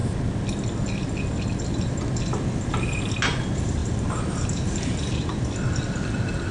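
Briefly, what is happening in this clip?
Small drips of liquid and light clinks of lab glassware at burettes and flasks.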